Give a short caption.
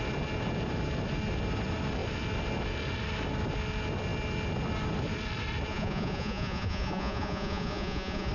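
Aeroscout RC airplane's electric motor and propeller whining steadily in flight over heavy wind rush, heard from on board. The whine shifts pitch slightly a few times.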